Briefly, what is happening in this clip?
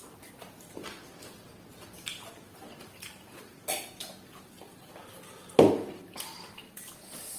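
Close-up eating sounds: small lip smacks and chewing clicks scattered through.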